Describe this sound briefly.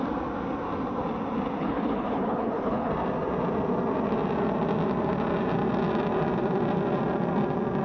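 Jet noise from a Belgian Air Force F-16 Fighting Falcon's single turbofan engine as the jet manoeuvres in a display. The sound is loud and continuous with a slow phasing sweep.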